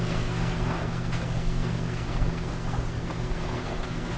Three Pines Rd., Bear Lake, MI, USA - Open Water Dynamics (WLD2015)
Waves from wind, motor boats and jetskis hit the north shore of Bear Lake. As heard from the top of steps leading down to water's edge. Stereo mic (Audio-Technica, AT-822), recorded via Sony MD (MZ-NF810).